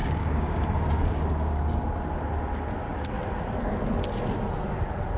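Road traffic on a highway bridge: a steady low rumble that eases about three seconds in, with scattered small clicks.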